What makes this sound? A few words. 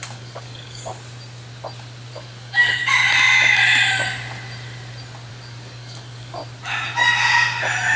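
rooster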